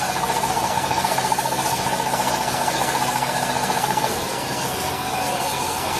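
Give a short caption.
Vertical hydraulic baler's power unit running: an electric motor and hydraulic pump giving a steady hum with a rapidly pulsing whine.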